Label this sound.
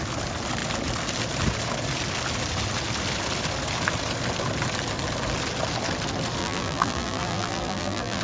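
fountain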